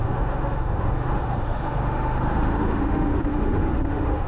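Motorcycle engine running steadily under way, with wind and road noise rushing over the microphone.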